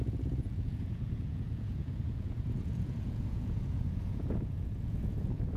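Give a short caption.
Motorcycle engines running at low road speed in a group ride, heard close from a bike-mounted microphone, with the engine note rising and falling several times as riders work the throttle.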